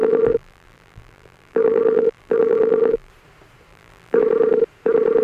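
Skype outgoing call ringing tone: a warbling ring sounding in pairs, the end of one pair and then two more double rings about two and a half seconds apart, while the call goes unanswered.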